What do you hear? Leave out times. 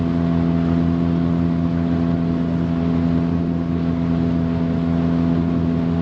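Outboard motor of a small wooden fishing boat running steadily at cruising speed, heard from aboard.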